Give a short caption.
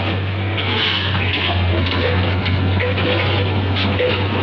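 Harsco track-renewal machine working on the railway line: a steady diesel drone with many knocks and rattles of the machinery.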